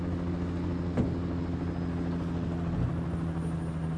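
Steady low drone of an engine running at an even pitch, with a single sharp knock about a second in and a dull thump near the end.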